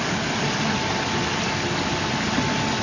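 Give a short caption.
Water running steadily over rocks in a shallow stream, an even rushing noise.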